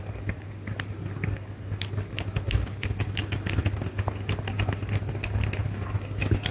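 Domestic cat eating soft mousse wet food from a stainless steel bowl: quick, irregular wet licking and smacking clicks, several a second, with one louder click near the end.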